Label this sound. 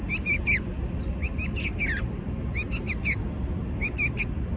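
bird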